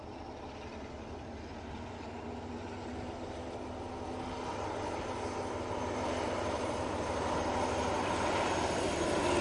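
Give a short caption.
Class 47 diesel locomotive under power approaching and passing.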